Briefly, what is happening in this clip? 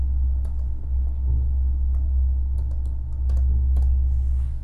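Computer keyboard typing: scattered key clicks as a word is typed.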